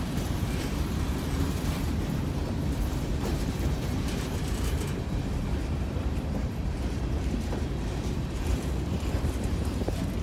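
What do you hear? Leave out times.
Freight train's boxcars rolling past at close range: a steady rumble of steel wheels on the rails, with scattered clicks.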